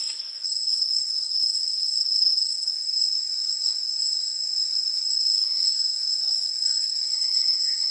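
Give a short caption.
Insects droning steadily with an unbroken high-pitched tone.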